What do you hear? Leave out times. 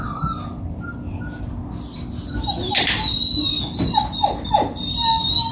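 Cavalier King Charles Spaniel whimpering inside a travel crate.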